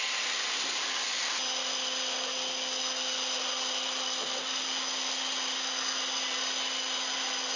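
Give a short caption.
1994 Makino A-77 CNC horizontal machining center running under power: a steady mechanical whir with several steady tones.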